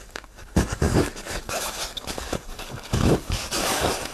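Rustling and crinkling of a bulky sleeping bag's fabric and its strapped carry sack as they are handled and the straps worked loose, with a few louder bumps about a second in and again after three seconds.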